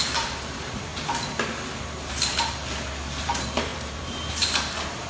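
Demtec potting machine and pot conveyor running: a steady low hum with sharp mechanical clacks recurring about once a second.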